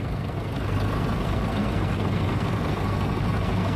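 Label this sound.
truck engine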